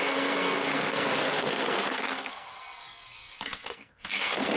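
Power drill cutting through old lath and plaster in a wall hole, recutting it at a slight upward angle so the insulation fill tube will slide in. The drill stops about two and a half seconds in and its motor winds down with a falling whine, then starts cutting again near the end.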